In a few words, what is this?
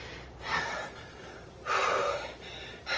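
breathing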